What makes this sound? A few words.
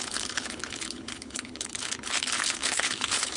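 plastic bag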